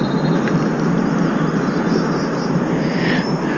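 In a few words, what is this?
ambient noise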